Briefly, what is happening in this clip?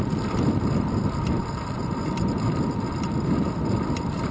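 Wind buffeting and road rumble on a handlebar-mounted GoPro Hero 2 as the bicycle rolls along an asphalt road: a loud, steady low rumble that swells and dips.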